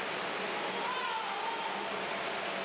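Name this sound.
roar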